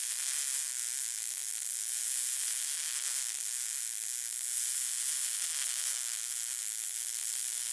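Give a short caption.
MIG welder arc sizzling steadily as a bead is run along the joint between steel square tubing and a steel plate. It starts abruptly and stops abruptly after nearly half a minute of continuous welding.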